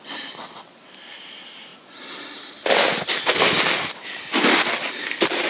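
A person breathing close to the microphone while moving through snow: faint breaths at first, then loud, rough breathing and crunching from about two and a half seconds in.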